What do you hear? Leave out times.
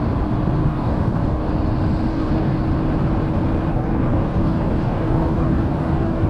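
Husqvarna Svartpilen single-cylinder motorcycle cruising at a steady speed on the highway, its engine holding one steady note under heavy wind rush on the microphone.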